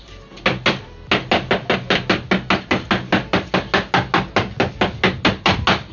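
Hammer tapping on Formica laminate glued to a wooden board: a few scattered taps, then a steady run of about five quick taps a second that stops near the end. The blows are kept light to press the laminate down onto the adhesive without cracking it.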